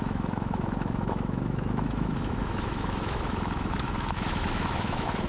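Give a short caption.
Motorcycle engine running as the bike is ridden.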